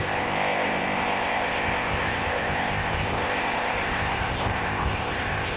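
Engine of a Piranha 850 off-road buggy idling steadily while the buggy stands still, with a low, pulsing rumble.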